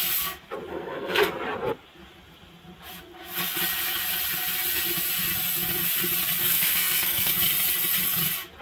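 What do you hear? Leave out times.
Oxy-fuel cutting torch hissing steadily as it cuts through steel pipe.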